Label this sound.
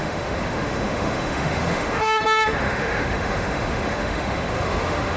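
car horn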